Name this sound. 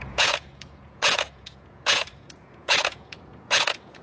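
airsoft rifle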